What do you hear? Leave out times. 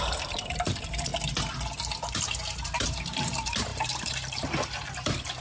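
Coconut water trickling from a hole in a husked coconut into a metal saucepan.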